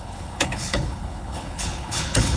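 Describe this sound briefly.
Click-type torque wrench tightening rear brake caliper bolts to 65 ft-lb.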